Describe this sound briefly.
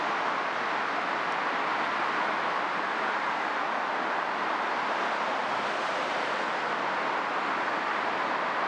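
Steady, even roar of heavy road traffic, with no single vehicle or tram standing out.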